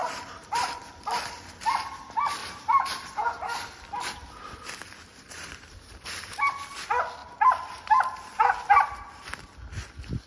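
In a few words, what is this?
dog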